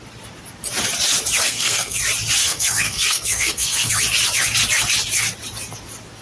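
Rapid, irregular scratching and rubbing strokes, starting about half a second in and stopping about five seconds in.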